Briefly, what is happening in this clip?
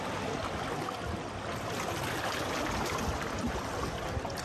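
Small waves lapping at the lakeshore, with wind: a steady wash of water noise, with no clear pitch to it.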